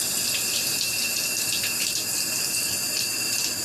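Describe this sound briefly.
Kitchen faucet running water steadily into the sink, with hot water run over hardened plumber's putty to make it pliable again.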